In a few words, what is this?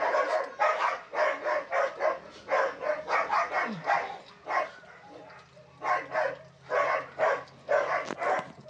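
dog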